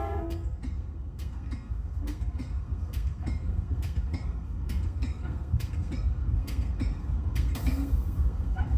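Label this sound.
train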